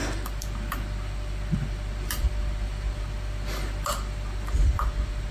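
Lock pick clicking against the pins of an ASSA oval pin-tumbler cylinder as they are worked and set under tension. There are about six light, scattered clicks, and the loudest comes about three and a half seconds in.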